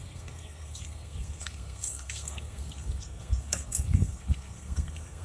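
A small tilapia being landed on a fishing rod and line: a few light clicks and taps, most of them about one and a half to three and a half seconds in, over a low rumble.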